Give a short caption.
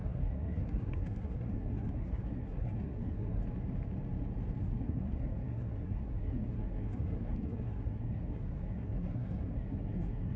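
Steady road noise inside a moving truck's cab at highway speed: engine drone with tyre and road rumble.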